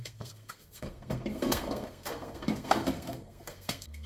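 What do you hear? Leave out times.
Plastic food containers and squeeze bottles being taken out of a refrigerator: repeated knocks, clatter and scrapes against the shelves and door bins.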